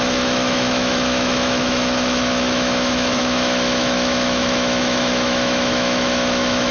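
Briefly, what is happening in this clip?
Yamaha MT-125's single-cylinder engine running at steady revs under heavy wind and road noise.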